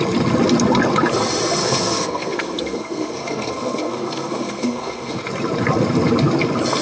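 Underwater sound of a scuba diver breathing through a regulator: exhaled air bubbling up in two swells about five seconds apart, each followed by a short hiss of inhaling.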